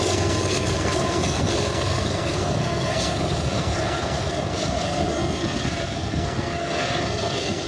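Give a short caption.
BNSF double-stack intermodal freight train passing close by.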